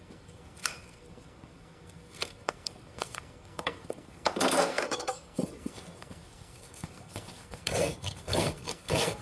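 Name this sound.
hoof trimming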